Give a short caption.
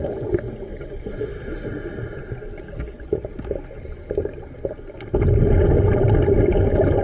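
Scuba diver breathing through a regulator underwater.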